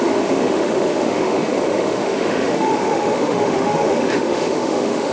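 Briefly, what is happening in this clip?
Steady rumble and hum inside a passenger train carriage, with an indistinct murmur of voices and a few faint clicks.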